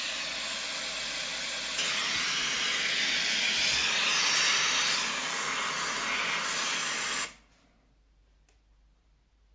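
Pink noise played through an iPhone 12 Pro Max's built-in speakers: a steady, even hiss that cuts off suddenly about seven and a half seconds in.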